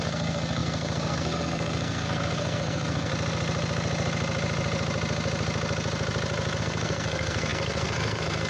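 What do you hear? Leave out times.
Hand tractor's single-cylinder diesel engine running steadily under load as its cage wheels plow a flooded rice paddy, growing louder as it comes closer.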